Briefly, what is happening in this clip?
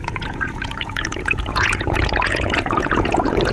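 Water sloshing and bubbling, with many small crackles throughout.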